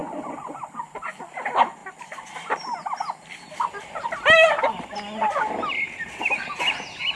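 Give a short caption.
A flock of chickens and roosters clucking and calling as they feed on scattered rice grain.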